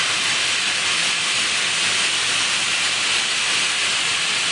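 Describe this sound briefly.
Friction stir welding machine working an aluminium plate, its rotating tool travelling along the seam under cooling nozzles aimed at the weld. A loud, steady hiss that does not change.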